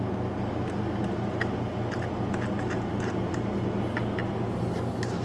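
Light, irregular clicks and ticks of a screwdriver working the chain-tensioner adjusting screw in a Poulan Wood Shark chainsaw's plastic side cover, over a steady low hum.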